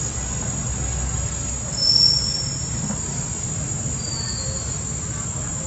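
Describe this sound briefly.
Steady high-pitched insect drone over a low outdoor rumble.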